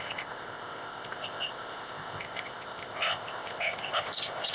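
Wrybills calling with short, arched chirps, sparse and faint at first, then quicker and louder from about halfway, several birds overlapping. A faint steady hiss runs underneath.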